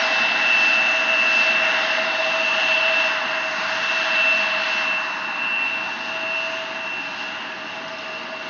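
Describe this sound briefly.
Embraer 175 jet airliner taxiing past, its two GE CF34 turbofans running at taxi power: a steady high whine over a broad engine rush.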